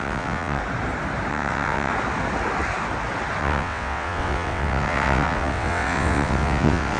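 Wind buffeting the microphone in low gusts over a steady rush of city traffic noise.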